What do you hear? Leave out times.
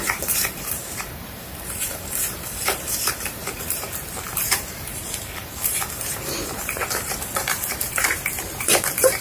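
Wooden chopsticks stirring and scraping inside a metal ladle of dalgona, melted sugar foamed up with baking soda.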